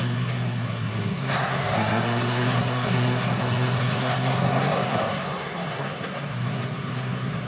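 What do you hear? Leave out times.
Vehicle engine running under the load of a chain tow, one car pulling another out of snow.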